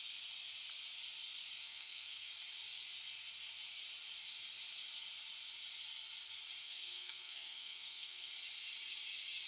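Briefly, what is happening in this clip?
Insects droning steadily in the undergrowth, a continuous high-pitched, hiss-like buzz.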